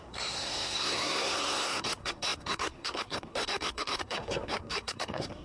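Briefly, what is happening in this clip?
Cordless drill whirring as it bores through a plastic motorcycle fender.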